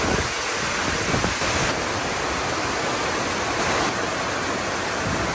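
Heavy storm rain pouring down steadily, a loud even hiss that cuts off suddenly near the end.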